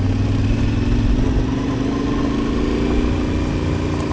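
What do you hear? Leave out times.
Adventure motorcycle engine running on the move, its note rising and falling gently with the throttle.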